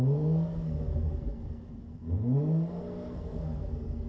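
Ford Fusion Sport's 3.5-litre V6, its two rear mufflers deleted, revved twice while the car stands still. Each rev climbs quickly, holds briefly and falls back, the first at the start and the second about two and a half seconds in.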